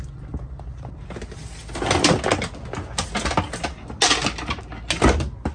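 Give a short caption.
Handling noise from boat wiring work: irregular knocks, clicks and thuds with patches of rustling as electrical wires are handled and pulled, and carpet is lifted over a wooden compartment.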